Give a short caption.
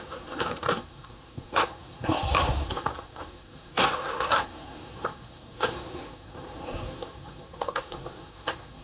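Small metal hardware being worked by hand: clicks and light knocks as nuts and washers come off the bolts on an aluminium bar.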